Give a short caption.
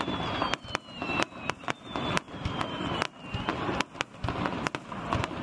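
Aerial firework shells bursting overhead in a rapid, irregular series of sharp bangs.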